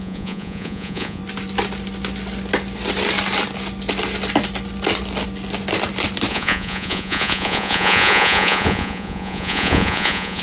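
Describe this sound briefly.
Plastic wrap being pulled off the roll and stretched and pressed over the rim of a plastic bucket: irregular crinkling and crackling of the film, with a steady low hum underneath.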